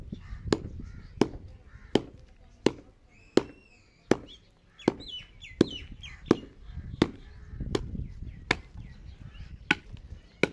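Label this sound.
stick pounding soil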